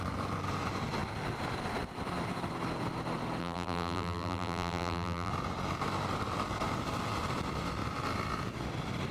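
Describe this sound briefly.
Motorcycle engine running at road speed, heard under steady wind rush on the camera microphone, the engine note shifting a few times with the throttle.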